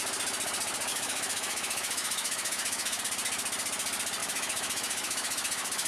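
Engine of a wooden river passenger boat running steadily under way, a fast, even chugging that holds the same pace throughout.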